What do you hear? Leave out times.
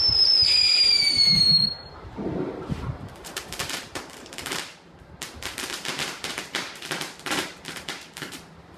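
Ground firework going off.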